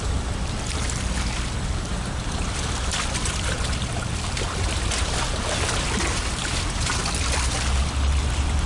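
Steady outdoor sea ambience: a low rumble of wind on the microphone over lapping water, with a few faint ticks in the middle.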